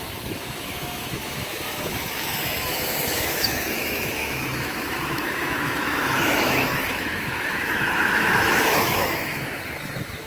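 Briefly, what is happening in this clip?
Street traffic noise.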